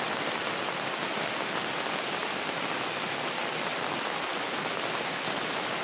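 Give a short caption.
Steady rain falling on leaves: an even hiss dense with small drop ticks.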